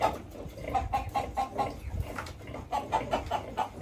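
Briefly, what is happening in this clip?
Farm animal calls.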